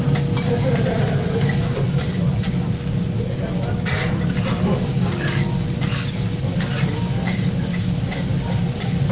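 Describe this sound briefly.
Food sizzling steadily on a teppanyaki iron griddle, with scattered short clicks.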